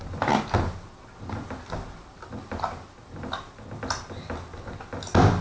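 Hands kneading and squeezing a large lump of sticky slime in a plastic tub: irregular wet squelches and small clicks, with one louder squelch near the end.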